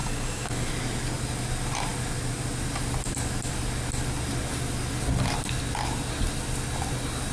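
A handful of scattered, sharp clicks from a computer mouse and keyboard in use, including a quick cluster of three near the middle, over a faint steady hum.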